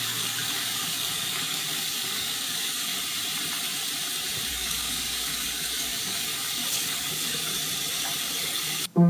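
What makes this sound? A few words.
water tap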